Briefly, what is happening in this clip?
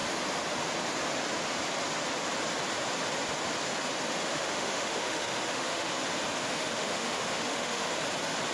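Waterfall cascading over sloping rock slabs: a steady, even rush of falling water.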